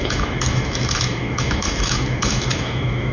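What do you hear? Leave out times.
Computer keyboard keys tapped in irregular, scattered clicks as code is typed, fairly faint, over a steady low hum.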